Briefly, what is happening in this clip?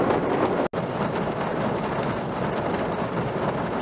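Heavy storm wind and rain.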